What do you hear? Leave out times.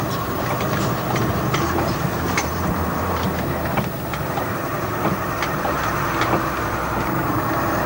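Milk tanker lorry's diesel engine running steadily, heard from inside the cab.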